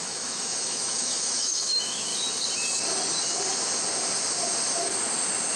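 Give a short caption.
Cloud-forest ambience: a dense, steady hiss of the forest.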